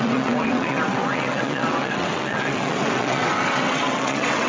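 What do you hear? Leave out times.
Engines of a pack of street stock race cars running at speed around a dirt oval, a steady dense drone with a voice talking over it at times.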